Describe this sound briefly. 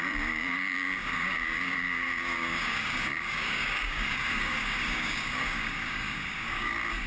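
A 250-class motocross bike's engine revving hard under race riding, its pitch climbing and dropping again and again through shifts and corners, with wind rushing over the helmet-mounted camera.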